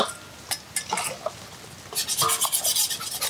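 A metal spoon stirring and scraping a dry mix of crushed peanuts and sliced shallots in a large stainless-steel bowl. Scattered scrapes and clinks come first, then a spell of fast, even scraping strokes about halfway through.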